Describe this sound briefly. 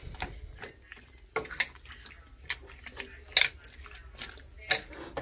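A spoon stirring chopped vegetables in a stainless steel pot, giving irregular clinks and scrapes against the pot's sides.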